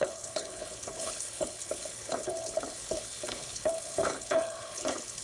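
Minced garlic sizzling in hot oil in a metal pot while a wooden spatula stirs it. The spatula knocks and scrapes against the pot about two or three times a second, and the pot rings briefly with each knock. The garlic is being browned before the onion goes in.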